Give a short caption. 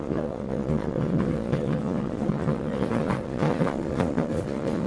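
SMRT C751B metro train running along the track, heard from inside the car: a steady rumble of wheels on rail with a steady hum.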